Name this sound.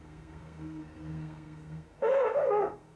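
woman crying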